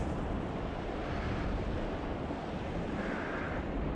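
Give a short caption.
Steady rushing noise of wind on the microphone over flowing river water.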